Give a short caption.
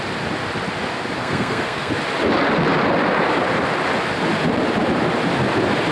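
Heavy rain and gusting wind of a thunderstorm downpour.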